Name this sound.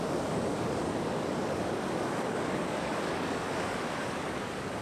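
ocean surf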